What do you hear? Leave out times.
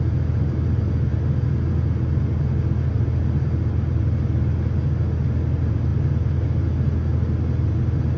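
Boeing 787-9's GE GEnx-1B turbofan engines heard inside the cabin in flight, a steady low rumble that holds constant.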